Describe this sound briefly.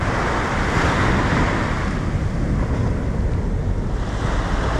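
Small waves breaking and washing up on a sandy beach: a steady rush of surf, with wind rumbling on the microphone.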